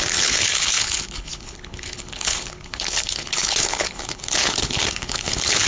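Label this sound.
foil wrapper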